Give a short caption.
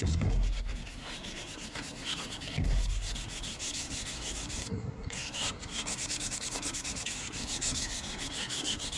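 Charred hickory hatchet handle being hand-sanded with a scrap of 220-grit sandpaper. It starts as dense, rapid scratching.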